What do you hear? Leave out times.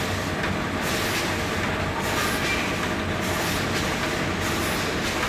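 Pickled Chinese cabbage packing machine running steadily.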